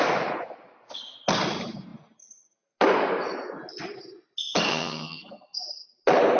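Hard jai alai pelotas smacking against the fronton walls: five sharp cracks about a second and a half apart, each ringing on in the court's echo.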